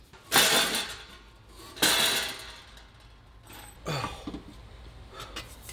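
Metal exhaust pipes from a Bugatti Veyron clanking and rattling as the assembly is worked loose and lifted out of the engine bay. There are two loud clatters, about half a second and one and a half seconds in, a weaker knock about three and a half seconds in and a few light clicks near the end.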